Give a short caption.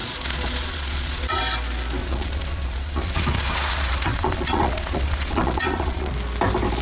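Chicken-keema stuffed paratha frying in oil and ghee in a hot pan, sizzling steadily. A metal slotted spatula scrapes and clicks against the pan as it presses the paratha.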